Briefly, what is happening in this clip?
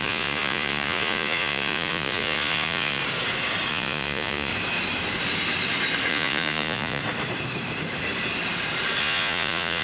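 Long intermodal freight train's container-laden well cars rolling steadily past, steel wheels running on the rails with a wavering high-pitched whine over the rumble.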